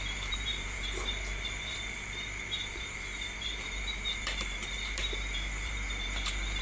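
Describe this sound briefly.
Crickets trilling steadily in the background, over a low hum, with a few faint clicks now and then.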